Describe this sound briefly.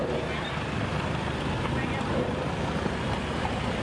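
Street traffic: motor scooter and car engines running at low speed over a steady low rumble, with people's voices in the background.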